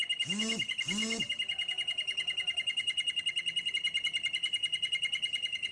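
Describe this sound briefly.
Domestic canary singing a long, very fast rolling trill.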